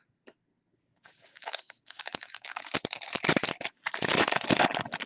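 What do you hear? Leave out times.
Trading-card pack wrapper crinkling and tearing as a pack is ripped open: a brief rustle.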